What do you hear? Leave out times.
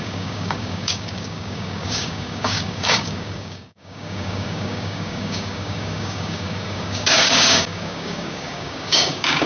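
Knife cutting queen fish fillets on a cutting board: scattered light taps and knocks of the blade and the handled fish over a steady low hum.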